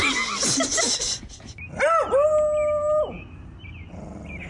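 A dog howls once: a single note that swoops up and then holds steady for about a second. It follows a short, noisy burst of sound at the start.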